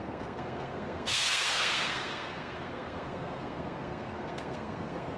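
A sudden loud hiss of compressed air from a JR West 103 series electric train's pneumatic system, about a second in, dying away over about a second. A steady low hum from the train runs throughout.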